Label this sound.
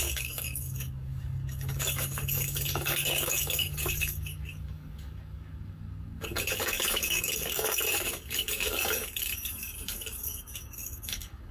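cat toy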